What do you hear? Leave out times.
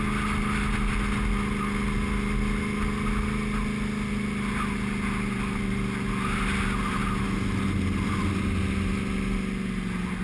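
Sport motorcycle engine running under way.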